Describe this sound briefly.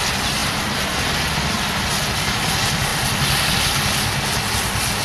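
Steady hiss of eggs frying in a pan over an open wood fire, with a low rumble underneath.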